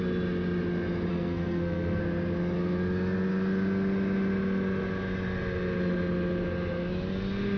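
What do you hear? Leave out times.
Snowmobile engine running under throttle on the trail, its pitch holding fairly steady with small rises and falls.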